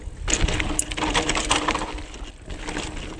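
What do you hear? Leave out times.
Mountain bike riding fast down a rocky dirt trail: tyres crunching over gravel and stones, with frequent knocks and rattles from the bike over bumps, wind rumbling on the microphone, and a steady buzz under it all.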